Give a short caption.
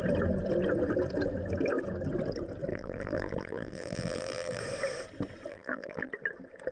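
Scuba diver breathing through a regulator underwater.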